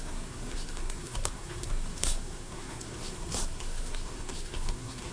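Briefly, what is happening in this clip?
Stylus tapping and scraping on a pen tablet as words are handwritten: scattered light, irregular clicks much like typing, over a faint steady low hum.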